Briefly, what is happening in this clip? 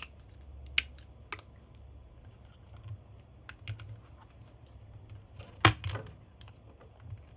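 Scattered light plastic clicks and taps as a 1/7-scale figure is handled and its feet are pressed onto the pegs of its plastic display base.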